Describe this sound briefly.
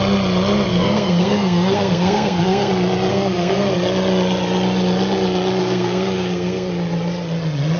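Dodge Cummins turbo-diesel straight-six in a pulling pickup. It is held low while building boost.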